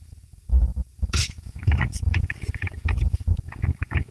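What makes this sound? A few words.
handling noise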